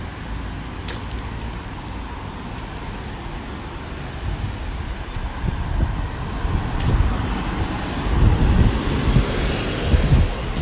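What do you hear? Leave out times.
City street traffic.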